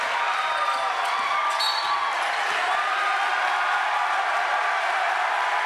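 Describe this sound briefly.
Live basketball game sound in a crowded gym: a steady din of crowd voices and shouts, with a basketball bouncing on the hardwood floor.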